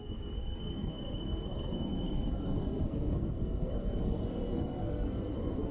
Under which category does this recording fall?
Sound effects > Vehicles